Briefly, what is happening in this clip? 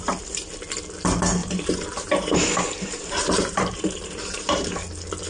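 Wooden spoon stirring and scraping potatoes and minced meat around an aluminium pressure cooker, with irregular knocks against the pot.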